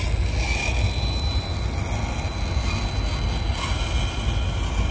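FMS FCX24 Power Wagon 1:24 RC crawler's small electric motor and gears running as the truck drives up over dirt and grass, with faint thin whining tones over a steady low rumble.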